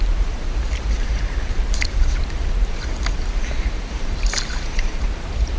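Water splashing and dripping at the side of a plastic kayak as a wet line is handled by hand, with three sharp splashy ticks a little over a second apart in the middle. A low rumble runs underneath.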